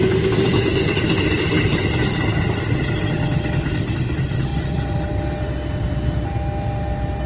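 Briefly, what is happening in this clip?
Electric commuter trains running along the line: a steady low rumble of wheels and traction motors.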